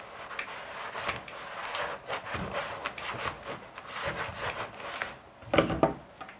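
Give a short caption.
Hands rubbing and pressing a glued leather panel flat on a wooden tabletop, a faint scuffing, broken by four short knocks.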